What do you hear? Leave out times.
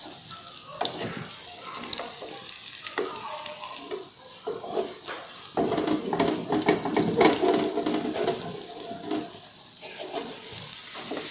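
Egg and tofu omelette sizzling and crackling in oil in a nonstick frying pan, with a wooden spatula scraping and prodding at it now and then.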